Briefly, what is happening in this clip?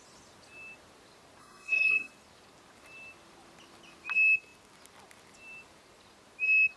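Codorniz (quail) calls traded between a horn bird-call whistle and the bird itself.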